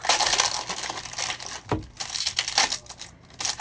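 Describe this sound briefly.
Foil trading-card pack wrappers crinkling and tearing as they are handled and ripped open.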